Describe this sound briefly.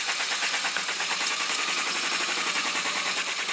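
Electric drill turning an adjustable circle cutter slowly through the plastic top of an IBC tote, the spinning blade chattering rapidly against the plastic as it scores the circle.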